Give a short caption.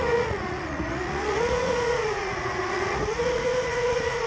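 Brushless motors and propellers of an FPV racing quadcopter (BrotherHobby Returner R5 2306 2650kv motors) whining in flight, heard on the onboard camera with wind noise.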